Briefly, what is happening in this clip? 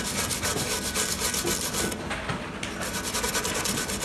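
A fairly soft bristle brush scrubbing the painted base of a KitchenAid stand mixer in quick back-and-forth strokes, working degreaser into baked-on grease and grime to break it up.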